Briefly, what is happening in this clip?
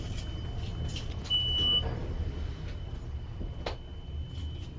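Traction elevator car riding with its doors closed: a low ride rumble under a thin steady high whine.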